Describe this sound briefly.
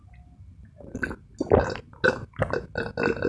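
Close-miked gulping and swallowing as a drink is taken from a glass jar: a run of quick gulps and mouth clicks.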